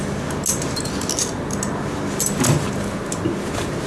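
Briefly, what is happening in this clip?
Dentist's high-speed drill whining at a steady high pitch.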